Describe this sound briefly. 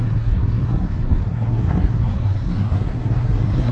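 Honda Rebel 1100 DCT's parallel-twin engine running steadily at cruising speed, mixed with wind rush and road noise as heard from a camera mounted on the motorcycle.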